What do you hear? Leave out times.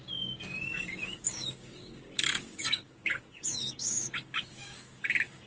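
Hill blue flycatcher (tledekan gunung) singing: a fast, varied run of short whistled phrases and chirps.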